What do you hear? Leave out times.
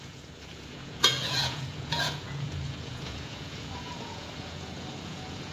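Spatula scraping and knocking against a wok as a tuna, petai and basil stir-fry is tossed, about a dozen strokes over a steady sizzle.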